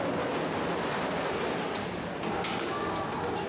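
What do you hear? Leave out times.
1838 Maudslay 63-inch Cornish beam pumping engine running through a stroke: a steady rushing hiss.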